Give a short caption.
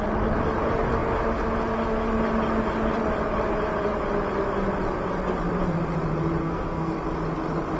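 Ebike's electric motor whining under road and wind noise, its pitch rising and falling with speed.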